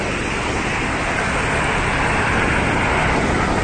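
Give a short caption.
Ocean surf washing on a sandy beach, mixed with wind on the microphone.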